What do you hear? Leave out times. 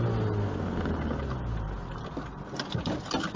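Dashcam audio of a car collision.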